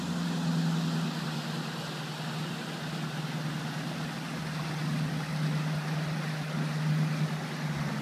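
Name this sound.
motorboat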